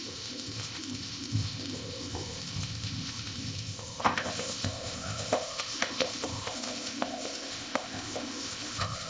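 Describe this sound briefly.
Chopped onion sizzling in hot oil in a stainless steel wok, stirred with a wooden spoon.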